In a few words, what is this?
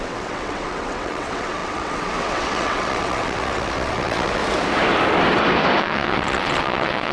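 jet airliner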